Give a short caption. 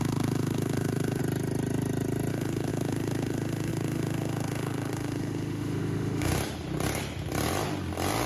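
Honda CB125E's 125 cc air-cooled single-cylinder engine running with no muffler, the bare open exhaust giving a loud, steady idle.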